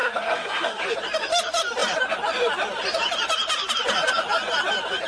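A man laughing hard and without letup, with other voices laughing and chattering around him.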